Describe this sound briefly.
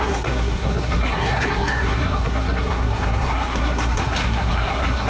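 Fishing boat's engine running with a steady low drone over churning wake water.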